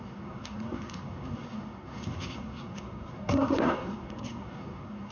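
Plastic L-holder folders being handled: soft rustling and light clicks, with a brief sharp clatter about three and a half seconds in and a smaller knock near the end.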